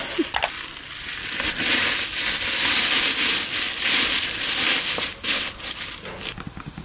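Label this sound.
plastic bag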